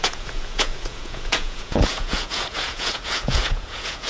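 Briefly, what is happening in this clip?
Large knife slicing the spiky rind off a raw jackfruit.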